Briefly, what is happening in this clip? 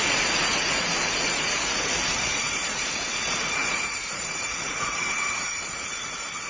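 Freight train rolling past: a steady hiss with a thin high-pitched squeal, fading slowly as the train moves away.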